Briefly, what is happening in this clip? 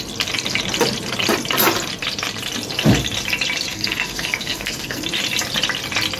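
Ghee and cooking oil heating in a pot over a gas burner, with a light, steady sizzle and small crackles as the fat gets hot before frying.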